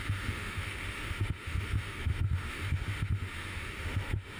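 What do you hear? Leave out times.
Skeleton sled sliding fast down an ice bob run, heard from a camera mounted on the sled: a loud, steady rushing scrape of the steel runners on ice, with frequent knocks and jolts as the sled rides the track.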